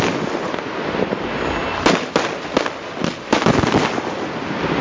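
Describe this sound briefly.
Aerial fireworks display: shells bursting in quick, irregular succession, loud sharp bangs over continuous crackling.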